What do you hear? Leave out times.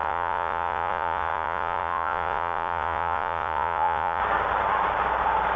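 Security-camera audio at night: a steady whirring hum from an outdoor AC unit that drowns most other sound, with a few faint, short sounds rising above it now and then.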